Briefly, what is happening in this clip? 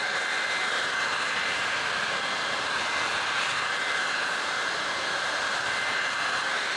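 Corded Toro electric leaf blower with a 12-amp motor running steadily, blowing water off a car's trunk. A steady high whine sits over the rush of air, which swells and eases a little as the nozzle is swept across the panel.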